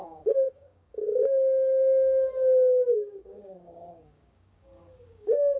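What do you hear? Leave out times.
Ringneck dove giving long, drawn-out coos.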